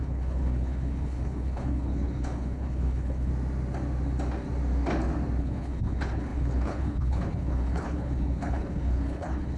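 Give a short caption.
An excavator's engine running steadily while its hydraulics work a TreeMaster MS300 tree shear head, with sharp knocks from time to time.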